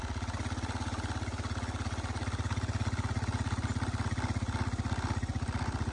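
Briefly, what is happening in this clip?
Engine of a slow-moving vehicle running steadily with a low, even hum.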